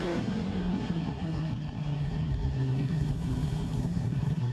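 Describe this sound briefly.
Kawasaki ZX-10R's inline-four engine heard from on board, its revs rising and falling in three long sweeps.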